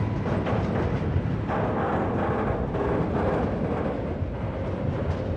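Freight train of tank wagons rolling past close by: a loud, steady rumble of steel wheels on rail with repeated clacks as the wheelsets pass over the track.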